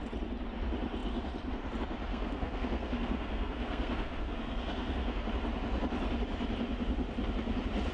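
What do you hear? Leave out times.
Two steam locomotives double-heading a passenger train, working hard with rapid, regular exhaust beats and the rumble and clatter of wheels on the rails.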